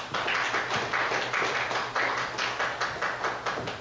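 Audience applauding, with many hands clapping at once, easing off a little toward the end.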